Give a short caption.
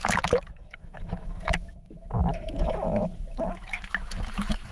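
Water splashing and slapping against an action camera held at the surface.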